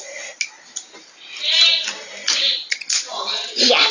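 A few light, sharp clicks and snaps of rubber bands being stretched and slipped onto a cardboard tube by small fingers, with soft voices underneath.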